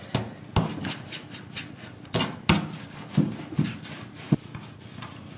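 Hands rolling dough on a wooden pastry board: soft rubbing with a few irregular light knocks on the wood. Near the end a plastic dough scraper cuts pieces off the log against the board.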